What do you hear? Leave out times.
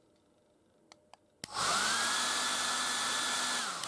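Black & Decker Stowaway 1200 travel hairdryer, diffuser off, switched on with a click: its fan motor spins up to a loud, steady whine over rushing air.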